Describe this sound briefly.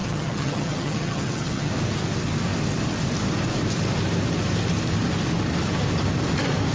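Steady rain falling, with the diesel engine of an ex-Matsuura Railway MR-300 railbus rumbling under it and growing louder as the railcar approaches.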